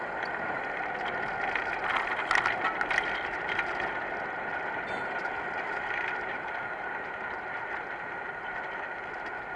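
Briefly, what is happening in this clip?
Bicycle on the move: steady rolling noise, broken a few times by short clusters of clicking and rattling.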